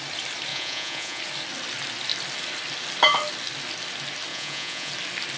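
Eggs coated in a spice paste frying in oil in a nonstick pan: a steady sizzle with light crackling. A single short clink comes about three seconds in.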